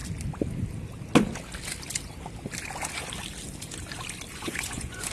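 Shallow muddy water sloshing and splashing in short, irregular strokes as a person wades through it and gropes in the mud with his hands, with one louder splash or thud about a second in.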